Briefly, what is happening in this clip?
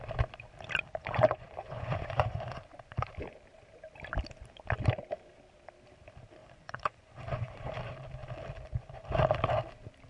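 Underwater sound picked up by a camera in its housing.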